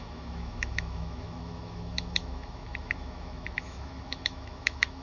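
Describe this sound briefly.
Small plastic e-bike handlebar control buttons clicking, pressed again and again to step through the digits of the display's password.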